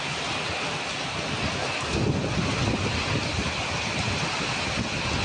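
Heavy rain pouring steadily onto concrete and standing water. A low rumble joins in about one and a half seconds in and carries on under the rain.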